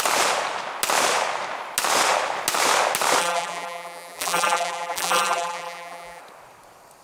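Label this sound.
pistol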